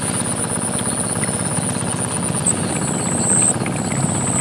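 A steady low engine drone with a fast, even flutter, with a faint thin high whine above it.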